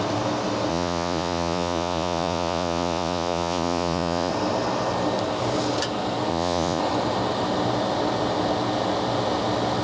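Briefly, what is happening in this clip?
Hot air rework station blowing a steady rush of air with a low hum from its fan, heating a surface-mount controller chip's solder joints to lift it off the board.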